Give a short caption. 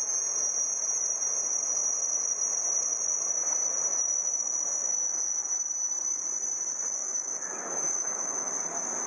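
Tsunami floodwater rushing and churning debris through a concrete courtyard, a loud steady rush with grinding, under a constant high-pitched whine.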